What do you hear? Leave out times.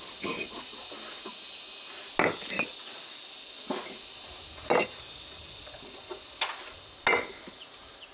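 Hand tools knocking and tapping on building materials.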